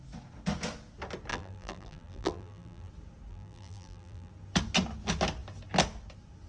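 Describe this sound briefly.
Hard plastic clicks and knocks as a washing machine's lint filter is slotted back into the top of the machine and its plastic lid and cover are pressed shut.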